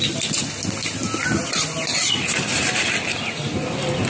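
Steel spatula scraping and clinking against an aluminium kadai while stirring whole spices (bay leaf, dried chilli, cumin) in hot oil, with a light sizzle underneath. The clinks come irregularly, most of them in the first half.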